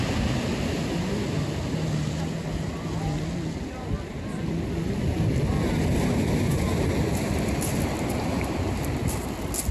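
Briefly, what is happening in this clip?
Sea surf: waves breaking and foaming over rocks and shingle, with wind buffeting the microphone.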